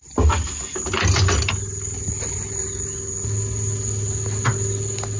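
A thump and a few sharp clicks in a New Holland L160 skid loader's cab, then a steady low hum with the ignition switched on while the diesel's glow plugs preheat. The hum steps up in level about three seconds in, under a faint high steady trill.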